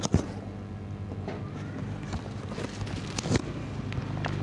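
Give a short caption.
Cardboard packaging being pulled apart and handled.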